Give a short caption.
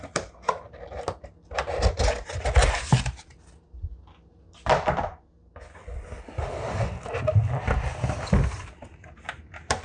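Cardboard packaging being handled: box flaps opened and cardboard inserts and an egg incubator lifted out, with many light knocks and thunks and several longer stretches of cardboard scraping and rustling.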